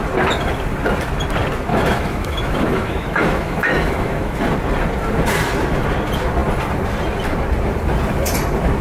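Slow-moving train's wheels running over the track: a steady low rumble with irregular clicks and clacks from the rail joints, two sharper knocks about three seconds in.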